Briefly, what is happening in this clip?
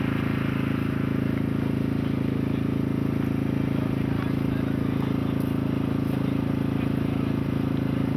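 Open-air ambience at a rugby field.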